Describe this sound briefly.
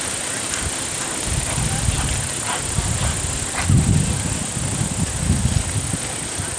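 Hoofbeats of a horse loping on soft arena dirt.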